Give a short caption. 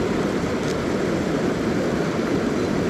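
Steady rush of a rocky creek cascading over boulders below a waterfall.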